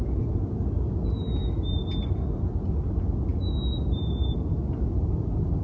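A small bird whistling a clear two-note call, the second note slightly lower than the first, three times about two seconds apart, over a steady low outdoor rumble.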